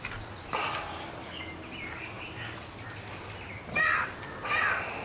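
A crow cawing several times, with the two loudest caws about three and a half and four and a half seconds in.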